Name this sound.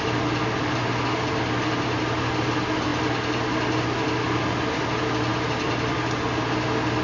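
machine hum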